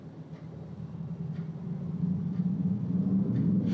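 Steady low background rumble that grows louder, with faint ticks about once a second.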